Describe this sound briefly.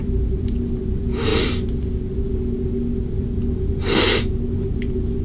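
A lecture pause.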